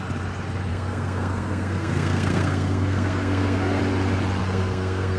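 Engine running: a steady low drone, with a louder engine note coming in about one and a half seconds in and then holding steady.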